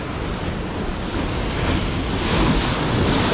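Ocean surf breaking against the boulders of a rock jetty: a rushing wash of water that swells louder in the second half as a wave crashes into the rocks.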